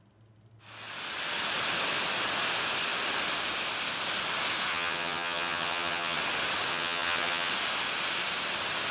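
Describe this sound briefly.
MIG welding arc burning on steel flat bar.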